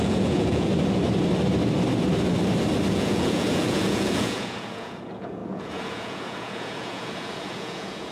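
Water spray from a Kärcher Opti Wash 8000 gantry car wash hitting the car, heard from inside the cabin as a steady loud hiss. It cuts off sharply about four and a half seconds in, leaving a quieter steady noise.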